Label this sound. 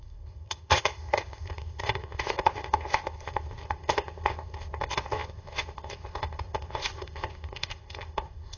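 hand tools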